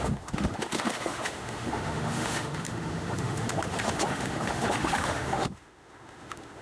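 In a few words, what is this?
carp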